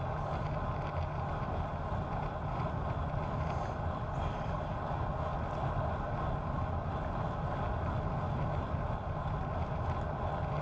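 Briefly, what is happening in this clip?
Wind rushing over a bike-mounted GoPro's microphone while riding a road bike at speed, a steady loud rush with tyre and road noise underneath.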